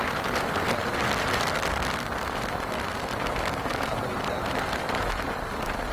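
Wind buffeting the microphone of a phone held on a moving motorcycle, a steady loud rush mixed with road and engine noise.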